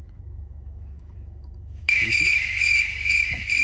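A high, insect-like chirping trill starts suddenly about one and a half seconds in and holds steady with a slight pulsing, over a low steady rumble.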